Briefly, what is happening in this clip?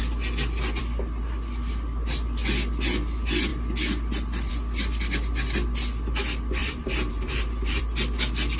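Sharpie marker scratching across drawing paper in quick, irregular sketching strokes, over a steady low hum.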